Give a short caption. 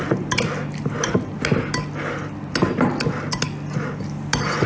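Metal spoon gently stirring chopped raw trout tartare in a ceramic bowl: irregular clinks and scrapes of the spoon against the bowl, over a steady low hum.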